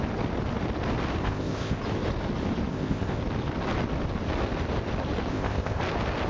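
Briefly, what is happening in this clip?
Heavy wind buffeting on the microphone of a kart-mounted camera at speed, with the racing kart's engine running underneath, steady throughout.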